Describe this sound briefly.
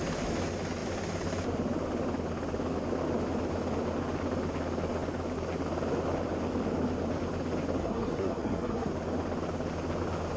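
Coastguard rescue helicopter hovering low overhead, its rotor and engine noise a steady, loud drone, mixed with the rush of wind and bow wash from a lifeboat running at speed.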